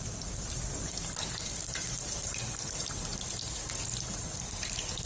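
Besan-battered stuffed green chilli pakoras deep-frying in hot oil in a kadhai: a steady sizzle with scattered crackles and pops.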